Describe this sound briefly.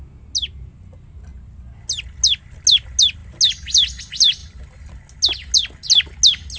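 Bar-winged prinia (ciblek) singing vigorously.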